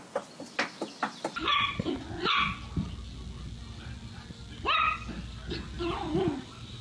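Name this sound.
dog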